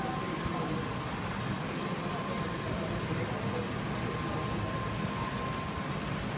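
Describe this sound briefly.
Manual lathe running and cutting titanium with coolant pouring over the work: a steady machine noise with a thin, steady whine.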